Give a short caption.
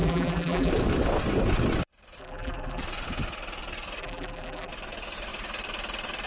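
A fire engine driving past with its engine running, the sound broken by several abrupt cuts.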